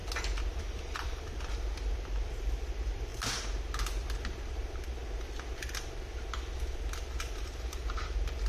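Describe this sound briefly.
Irregular sharp clicks and ticks of plastic pry tools working under a glued-down iPad Air 2 battery as it is pried up off its adhesive.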